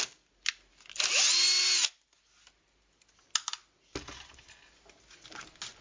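Cordless drill-driver backing a screw out of an electric grass trimmer's plastic housing. There is a short burst at the start, then the motor whines up quickly and runs steadily for about a second before stopping. Afterwards come a few clicks and the knock and rub of the plastic housing being handled.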